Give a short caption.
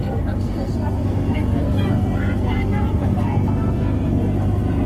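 River boat's engine running steadily with a constant low drone, under the chatter of passengers' voices.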